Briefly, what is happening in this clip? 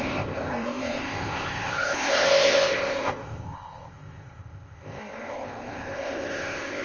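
Two-stroke snowmobile engine on a 2024 Polaris 9R, revved up and down over and over as the rider works the throttle through deep powder.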